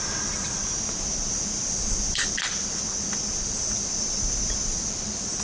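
Steady high-pitched chirring of insects, with a sharp crack and short hiss about two seconds in, typical of a drink can's pull tab being opened.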